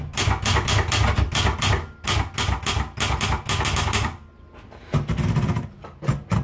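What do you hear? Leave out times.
Typing on a Sperry Remington manual portable typewriter.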